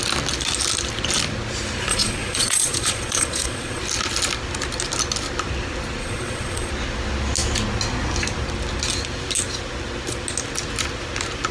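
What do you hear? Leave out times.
Small plastic building bricks clicking and clattering against each other and the table as they are picked through and sorted by hand, in many light irregular clicks.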